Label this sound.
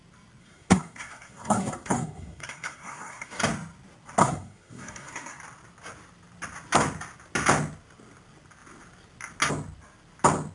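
thump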